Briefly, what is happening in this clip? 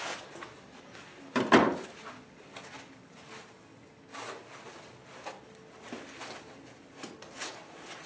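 A small cardboard box and its paper packing being handled: the box opened and its paper inside rustled and unfolded.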